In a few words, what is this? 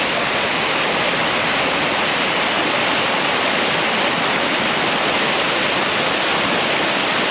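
rushing water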